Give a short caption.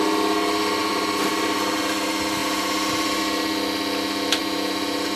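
Xpelair Taurus T10 desk fan running overvolted at about 2,000 volts from a microwave oven transformer: a loud, steady electrical hum of several tones, with rushing air from the spinning blades.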